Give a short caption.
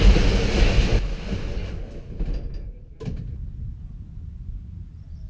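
Rumbling and clattering of an enclosed cargo trailer's rear door being worked and gear being moved inside the trailer.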